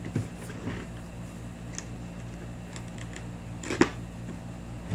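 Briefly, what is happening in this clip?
Cardboard box being handled and opened by hand: scattered scrapes and taps on the cardboard.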